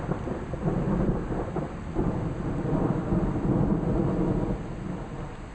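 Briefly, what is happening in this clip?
Thunder rolling.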